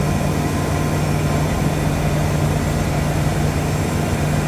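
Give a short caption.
Doosan Puma 400 LB CNC lathe running with coolant spraying inside its enclosure: a steady low machine hum over an even hiss.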